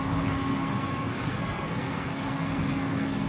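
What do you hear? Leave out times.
Weiler E110 CNC lathe running under power: a steady machine hum with a constant low tone and a fainter higher whine over a low rumble.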